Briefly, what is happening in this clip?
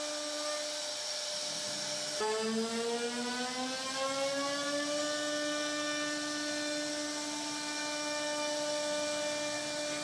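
CNC router spindle running with a steady high whine as it carves a wooden door panel.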